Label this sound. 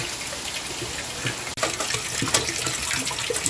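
rain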